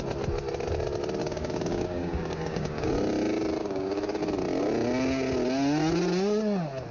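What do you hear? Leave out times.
Dirt bike engine revving hard as it is ridden along a trail, its pitch climbing and dropping again and again with the throttle.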